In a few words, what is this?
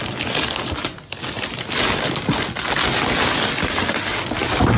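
packaging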